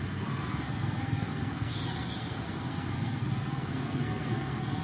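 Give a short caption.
Steady low rumble of background noise, with a few faint short chirps over it.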